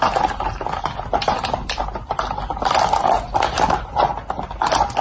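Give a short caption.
Rapid, irregular plastic clicks and taps as two dachshund puppies paw and nose at the slotted lids of plastic puzzle feeder bowls.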